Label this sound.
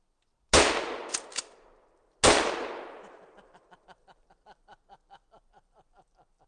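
gunshot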